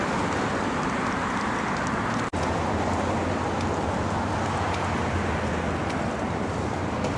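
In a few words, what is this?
ambient noise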